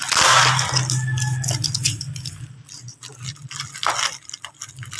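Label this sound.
bubble wrap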